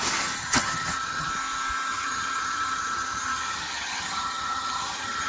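Electric heat gun blowing steadily, getting louder just after the start, with a single sharp knock about half a second in.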